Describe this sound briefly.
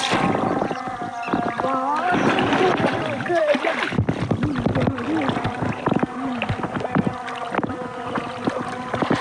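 Shallow river water splashing and sloshing around people wading and swimming in it.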